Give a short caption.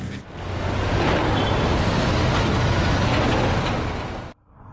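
Street traffic.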